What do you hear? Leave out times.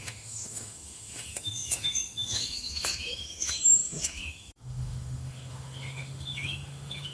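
Several songbirds chirping and calling, with short quick notes and sweeping whistles.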